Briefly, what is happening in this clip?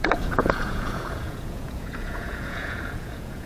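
Kayak paddling in calm water.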